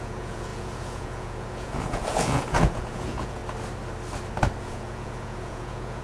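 A person shifting their weight on a large latex balloon: scattered rubbing and creaking sounds, loudest around two and a half seconds in, with a sharp knock about four and a half seconds in, over a steady low electrical hum.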